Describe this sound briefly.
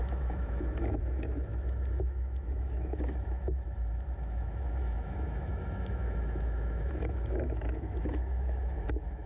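Underwater sound from a camera towed behind a boat: a steady low rumble of water rushing past the camera housing, with the towing boat's engine and propeller carried through the water as a steady drone of several tones. Occasional faint knocks and clicks come through.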